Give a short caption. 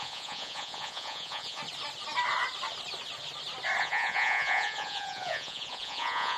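A brooder full of domestic chicks peeping without a break, a dense high chorus of cheeps.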